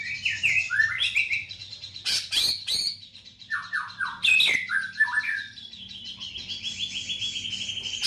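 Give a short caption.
Male greater green leafbird (cucak ijo) singing loudly and without pause: rapid trills and gliding whistled notes.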